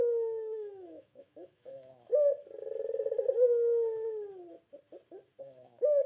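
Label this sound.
dove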